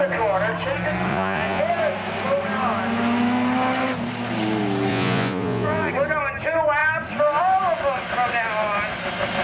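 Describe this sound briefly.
Street cars accelerating hard on a drag strip: engines at full throttle, pitch climbing through each gear and dropping at the shifts, over several long pulls one after another.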